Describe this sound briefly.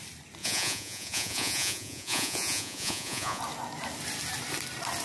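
Machete and long-handled digging tool hacking through dry palm fronds and undergrowth.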